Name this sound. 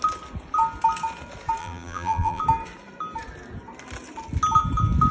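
animal bell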